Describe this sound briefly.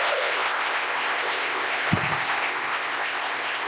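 Theatre audience applauding steadily.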